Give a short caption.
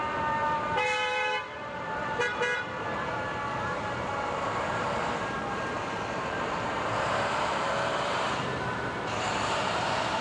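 Fire trucks responding with air horns and sirens over city traffic. A steady horn blast opens.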